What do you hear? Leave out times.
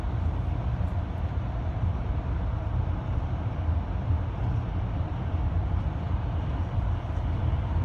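Minibus cruising at highway speed, heard from inside the cabin: a steady low rumble.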